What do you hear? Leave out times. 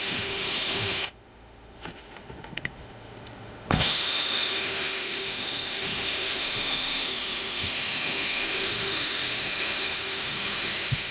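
DeWalt cordless drill spinning a yellow nylon drill brush scrubbing a soapy cabinet surface: a steady motor whine with bristle scrubbing.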